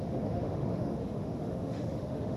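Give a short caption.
Steady rush of wind buffeting the microphone of a camera on a cyclocross bike riding at about 16 to 24 mph along a wet road.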